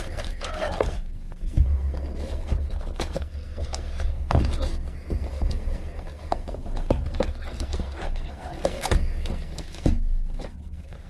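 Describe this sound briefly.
Cardboard trading-card box being opened and its foil card packs handled: faint tearing and crinkling with scattered clicks and rustles.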